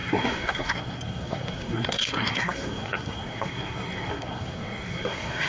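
A live fish splashing as it is dropped into a plastic tub of water, with drips and small splashes; the loudest splash comes a little over one and a half seconds in, and another sharp one about a second later.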